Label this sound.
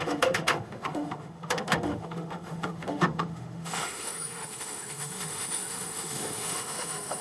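mechanical clatter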